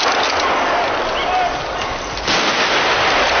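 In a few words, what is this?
gunshot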